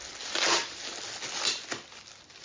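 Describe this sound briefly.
Clear plastic wrap and brown packing paper crinkling and rustling as they are pulled off a lightsaber hilt, with a few sharp rips.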